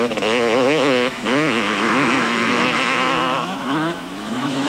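Motocross motorcycle engine revving hard, its pitch swinging up and down quickly as the throttle is worked.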